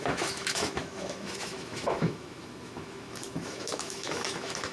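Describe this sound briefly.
Steak knife and fork clicking and scraping against a black plastic takeout bowl while sawing through a T-bone steak.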